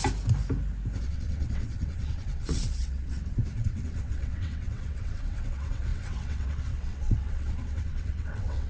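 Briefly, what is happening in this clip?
Leo&Leo Carbon Line wax-core colored pencil faintly scratching over paper as it colours.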